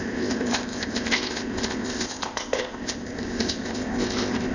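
A plastic food pouch is cut open with scissors and handled, crinkling in a series of short, sharp crackles and clicks. A steady low hum runs underneath.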